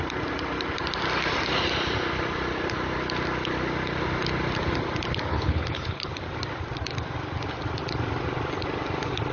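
Motorbike engine running on the move, a steady low hum, with many short sharp clicks and rattles over it.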